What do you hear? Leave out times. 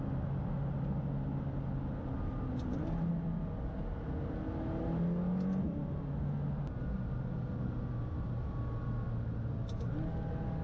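McLaren 570GT's twin-turbo V8, heard from inside the cabin, accelerating hard.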